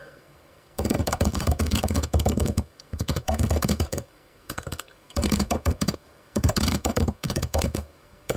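Typing on a computer keyboard: rapid key clicks in bursts of about one to two seconds with short pauses between them, starting about half a second in.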